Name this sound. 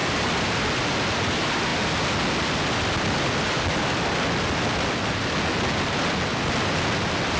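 static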